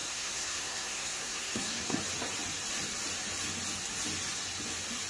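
Chopped onions frying in hot oil in a kadai, a steady sizzle as they soften towards golden. Two light knocks, about one and a half seconds in and near the end, as they are stirred.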